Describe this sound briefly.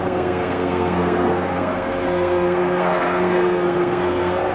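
Kawasaki stand-up jet ski engine running at speed.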